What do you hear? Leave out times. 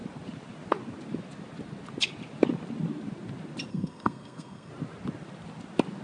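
Tennis rally on an outdoor hard court.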